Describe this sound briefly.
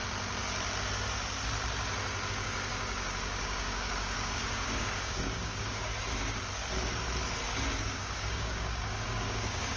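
Electric hand mixer running steadily, its beaters whisking batter in a stainless steel bowl.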